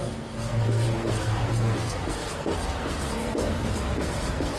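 Marker pen writing on a whiteboard: a run of short strokes as words are written.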